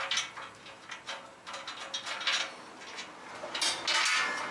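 Metal clinks and clatters of steel bolts, nuts and brackets being handled and fitted by hand, with a loud clink right at the start and the loudest cluster of clinks about four seconds in.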